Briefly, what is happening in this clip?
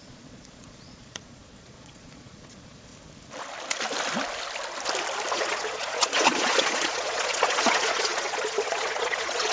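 Dense, continuous splashing and sloshing of water as skinned frogs are washed by hand in a woven basket.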